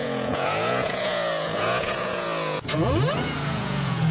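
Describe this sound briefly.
A Ford Mustang's V8 revving repeatedly through its exhaust.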